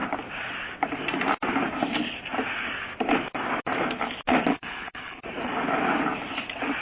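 Sewer camera push cable being fed through the cleanout into the pipe: an uneven rustling scrape with scattered small clicks and two sharp knocks, the louder one about four and a half seconds in.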